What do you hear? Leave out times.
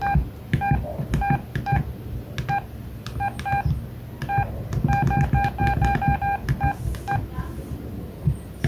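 Samsung SGH-T319 flip phone's keypad tones: short beeps, one for each key press as numbers are keyed in, mostly all at the same pitch and coming in quick runs.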